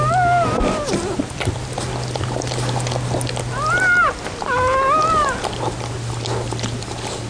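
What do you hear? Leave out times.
Newborn Swiss mountain dog puppy squealing.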